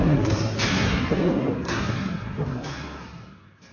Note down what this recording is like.
sound action in the empty cooler room at the former seafood market of Calgary